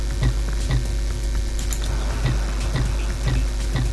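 Steady ticking, about two ticks a second, over a low steady hum.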